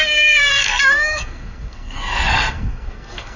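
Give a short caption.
Ginger-and-white male stray cat hissing and meowing for attention, hungry.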